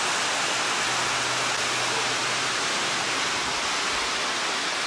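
Waterfall rushing: a loud, steady hiss of falling water.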